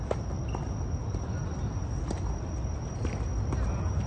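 A tennis ball struck sharply once, about a third of a second in, followed by a few fainter ball hits or bounces. Under them run a steady high-pitched whine and a low rumble.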